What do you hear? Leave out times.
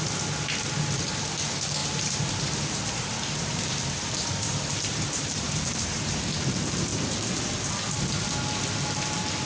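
Heavy rain falling steadily on leaves and the ground, a constant hiss with many individual drops ticking close by.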